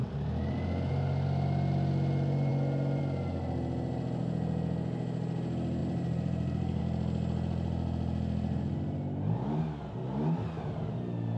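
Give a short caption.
Suzuki Cappuccino's F6A 660cc three-cylinder turbo engine running, idling steadily.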